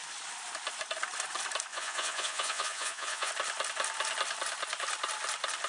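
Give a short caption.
Gasoline being hand-pumped out of a generator's fuel tank through a siphon hose into a plastic gas can: a steady rushing hiss of flowing fuel with a fast flutter through it.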